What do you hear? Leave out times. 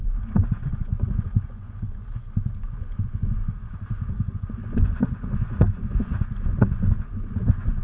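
Strong wind buffeting the microphone over water slapping against a kayak's hull, with frequent small knocks and splashes.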